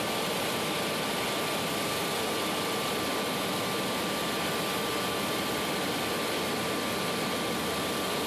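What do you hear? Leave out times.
Helicopter in steady flight heard from inside the cabin: a loud, even engine and rotor noise with a constant thin whine running through it.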